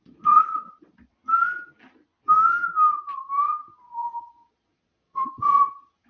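A person whistling a short tune: a string of clear notes with slides between them, one longer falling phrase, and a brief pause about four and a half seconds in.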